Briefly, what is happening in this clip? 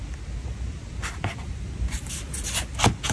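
Soft paper handling: fingertips pressing and rubbing a small sticker down onto a planner page, giving scattered faint rustles, scratches and taps.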